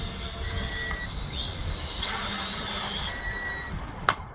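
Aden E58 Pro quadcopter drone hovering, its propellers giving a high whine that shifts in pitch in steps over a low rumble. Near the end comes one sharp hit as the drone is kicked, and the whine cuts off.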